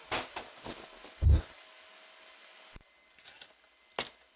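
Handheld camera handling noise: faint rustling and small ticks, with one loud, dull thump about one and a half seconds in. After an abrupt cut, a single sharp tap at an apartment door near the end.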